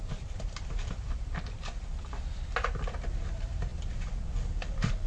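Plastic handle housing of a petrol chainsaw being worked loose and lifted off by gloved hands: scattered light clicks and rubbing of plastic parts, with one louder clack near the end, over a steady low hum.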